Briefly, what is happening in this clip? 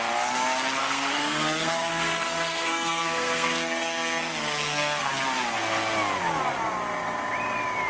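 Turnigy 170 kV electric motor on a large model airplane spinning its propeller on the ground.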